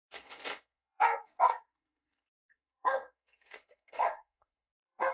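A dog barking: about six short, single barks at uneven gaps.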